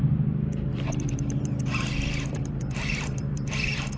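Spinning fishing reel being handled and turned, with short spells of ticking and whirring about two seconds in and twice more near the end, over a steady low hum.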